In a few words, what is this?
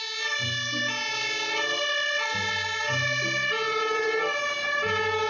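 siren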